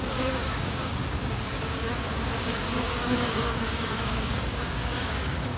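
Honeybees buzzing as they fly around a hive entrance: a faint, steady hum whose pitch wavers.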